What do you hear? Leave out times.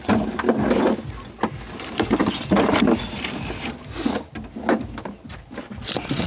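Handling noise from an acoustic guitar being moved and swung about close to the microphone: irregular knocks, scrapes and rustles.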